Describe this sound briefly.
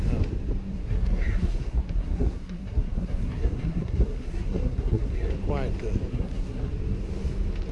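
Boat engine running steadily.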